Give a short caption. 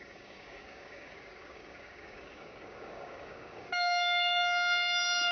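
060-DA (LDE2100) diesel-electric locomotive approaching with a freight train, its Sulzer diesel engine running steadily and slowly growing louder.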